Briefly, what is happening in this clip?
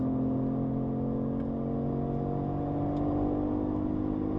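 Alfa Romeo 156's Busso V6 engine heard from inside the cabin, pulling up through the revs on track. Its pitch climbs.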